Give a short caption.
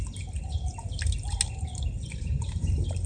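Small solar-powered fountain jet splashing and dripping into a shallow pond.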